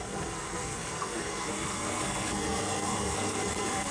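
KitchenAid stand mixer running with its wire whisk beating egg whites in a stainless steel bowl: a steady whirring hiss that grows slightly louder as the whites turn foamy.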